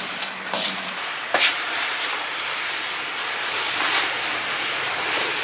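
Fabric of an apron rustling and rubbing as it is pulled on, after two light knocks in the first two seconds.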